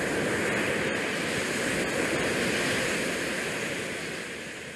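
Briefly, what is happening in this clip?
Wind rushing over the open stern deck and across the microphone, together with the wash of the ship's wake.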